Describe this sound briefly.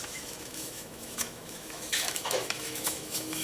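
A sheet of paper being folded and creased by hand into a paper airplane: soft rustling with a few sharp crinkles and snaps.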